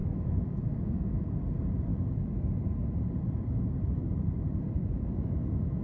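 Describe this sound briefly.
Cabin noise of an Airbus A319 rolling out on the runway after landing: a loud rumble of engines and wheels that eases gradually as the jet slows.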